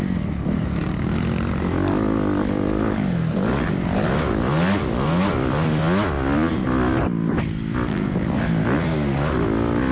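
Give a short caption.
Honda 250 four-stroke motocross bike's engine under hard riding, the revs rising and falling over and over as the throttle is worked.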